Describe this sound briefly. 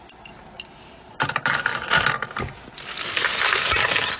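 Metal costume jewelry jangling and clinking as pieces are rummaged through and picked out by hand. A few faint clicks come first.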